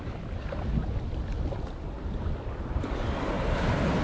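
Rough sea surf: waves breaking and washing around, with wind buffeting the microphone. The surge grows louder about three seconds in as a bigger wave comes through.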